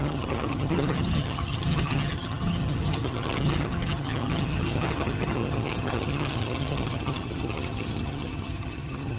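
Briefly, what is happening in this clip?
Wind buffeting the microphone of a camera on a moving bicycle: an uneven low rumble that swells and fades in gusts.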